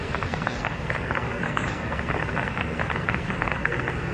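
Steady hiss with dense crackling of old archival broadcast audio: the noise floor of a 1969 television recording, with no speech.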